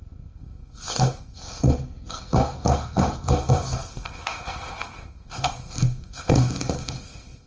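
Gloved hands knocking and brushing on a tabletop: a series of soft thumps and knocks, a quick run of them in the middle and another cluster near the end, with a few rustles of fabric.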